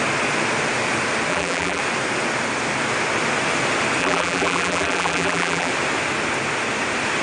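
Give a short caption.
Heavy typhoon rain pouring down in a steady, even rush that does not let up.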